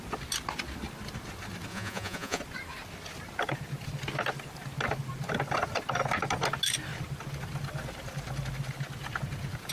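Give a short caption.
Spanner working the rear brake hose union at the top of a Classic Mini's radius arm as it is undone.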